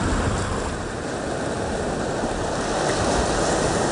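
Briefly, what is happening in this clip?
Surf washing over a rocky shore.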